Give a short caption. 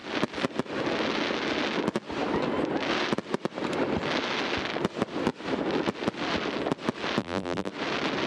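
Fireworks display.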